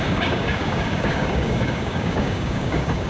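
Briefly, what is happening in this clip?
Saddle-tank steam locomotive hauling a rake of Merry-Go-Round coal hopper wagons past.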